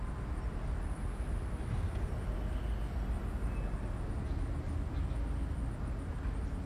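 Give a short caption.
Insects chirping in a fast, even, high-pitched pulse over a steady low outdoor rumble.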